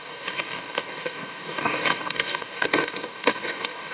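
Orange plastic toolbox being handled and opened: scattered sharp plastic clicks and knocks from its latches and lid, the sharpest about three seconds in, with light rustling between them.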